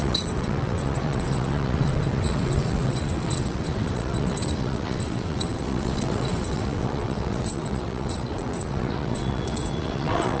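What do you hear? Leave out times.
City street ambience heard while walking: a steady low rumble of traffic with many short, high-pitched ticks over it.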